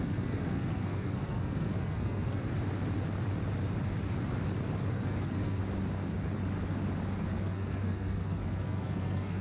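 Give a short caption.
Single-engine light aircraft's piston engine and propeller coming up to full power for a touch-and-go takeoff.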